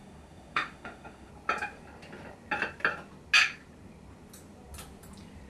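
Small glass bottle and brush being handled on a hard worktop: a run of about ten light clinks and knocks over some four seconds, the loudest about three seconds in.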